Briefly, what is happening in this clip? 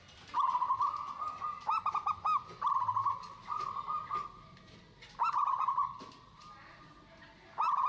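Zebra dove (perkutut) cooing over and over.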